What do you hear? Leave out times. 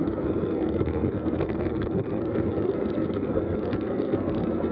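Steady rush of wind on the camera microphone together with road-bike tyres rolling on asphalt at about 40 km/h. A few short knocks break through.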